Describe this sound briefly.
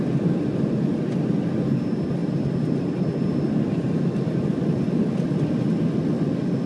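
Steady cabin drone of an Embraer ERJ-135 regional jet in flight, the rumble of its two rear-mounted turbofans and the airflow over the fuselage heard from inside the passenger cabin.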